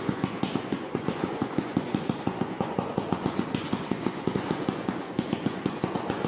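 Fireworks cake (battery) firing a fan of red comet shots: a rapid, even run of launch thumps, several a second, over a continuous crackling hiss.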